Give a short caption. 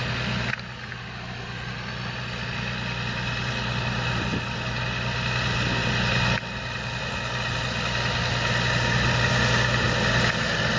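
John Deere 7230R tractor's six-cylinder diesel engine running steadily under load while pulling a seed drill, growing louder as it comes closer. The sound drops back suddenly several times and builds up again.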